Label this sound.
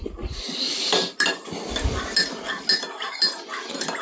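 spoon in mug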